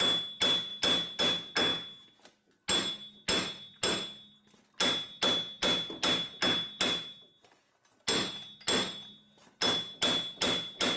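Hammer blows on a 2009 Chevrolet Equinox's front hub and steering knuckle, striking in quick runs of three to seven with short pauses, each hit ringing metallically. The hammering is meant to knock out the seized, corroded front wheel hub bearing assembly after a spray of WD-40.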